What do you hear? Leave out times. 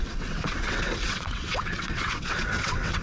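Water splashing around a hooked wels catfish thrashing at the surface beside a float tube, with scattered sharp clicks and knocks from handling the rod and line.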